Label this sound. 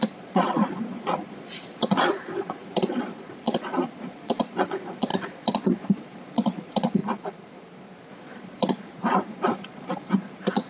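computer mouse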